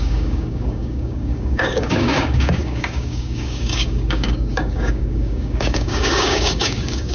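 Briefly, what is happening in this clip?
Sugar poured from a plastic measuring cup into a nonstick pan.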